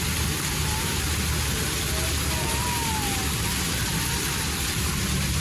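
Steady splashing hiss of small ornamental fountain jets falling into their pool.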